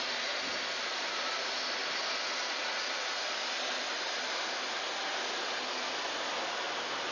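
Steady hiss of a Polin Drago deck oven's steam system injecting steam into the baking decks.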